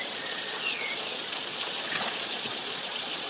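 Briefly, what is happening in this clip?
Water gushing from a pipe spout and splashing down over a person's head onto the rocks below: a steady rushing spatter.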